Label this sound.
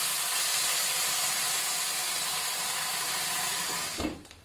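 steam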